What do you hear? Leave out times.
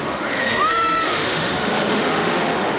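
Roller coaster car running along its track with a continuous rattling rush, as riders scream.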